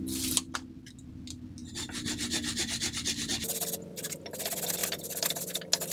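Handsaw cutting a dry tree branch in quick back-and-forth strokes, starting about two seconds in. Before that, a few sharp clicks.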